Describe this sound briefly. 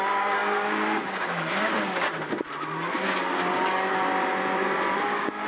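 A Peugeot 106 N2 rally car's four-cylinder engine revving hard, heard from inside the cabin, its pitch rising and falling with throttle and gear changes.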